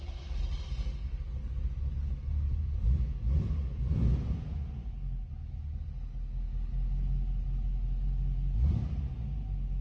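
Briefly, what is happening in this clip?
Supercharged 289 V8 of a 1963 Studebaker Avanti R2, heard from inside the cabin.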